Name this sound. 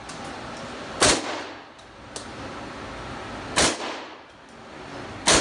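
gunshot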